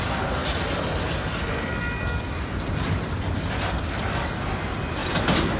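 Double-stack container well cars rolling past: a steady rumble of steel wheels on the rails, with a few short knocks.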